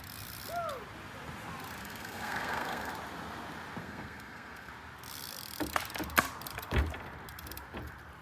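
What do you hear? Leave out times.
BMX bike ridden on an asphalt driveway, with tyre noise and several sharp knocks as the wheels come down on the ground and on a plywood kicker ramp.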